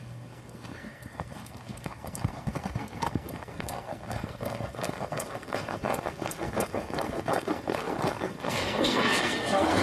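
Hoofbeats of a young sorrel mare on soft arena dirt, a run of dull strikes that grows steadily louder as the horse comes closer. A louder rushing noise sets in near the end.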